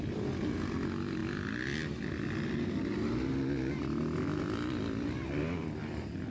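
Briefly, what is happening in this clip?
Several dirt bikes racing past on a motocross track. Their engines rev up and down as the riders work the throttle, and the overlapping engine notes keep shifting in pitch.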